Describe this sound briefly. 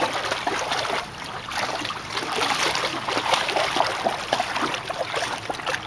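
A dog wading and splashing in a plastic kiddie pool, churning and sloshing the water.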